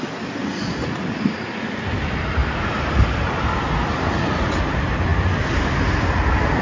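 Vehicle noise in the street: a low rumble and road noise that builds up about one and a half seconds in and then holds steady.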